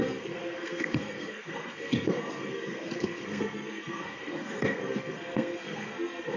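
Kitchen knife slicing ghost chillies on a wooden plank: scattered sharp knocks of the blade striking the wood, a couple of them in quick pairs.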